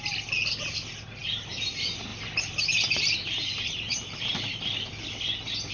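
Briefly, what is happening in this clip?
Wings of white fantail pigeons flapping as the birds flutter up and land on the feeder's hands.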